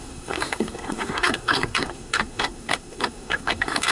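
Wooden door knob and its brass spindle being rocked back and forth in an old rim latch, giving a quick, irregular run of light metallic clicks and knocks from about half a second in. The rattle is the knob's excess slack, from the worn-out bushes that hold the handles.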